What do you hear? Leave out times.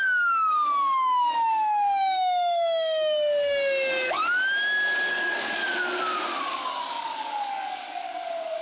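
Fire engine's siren wailing.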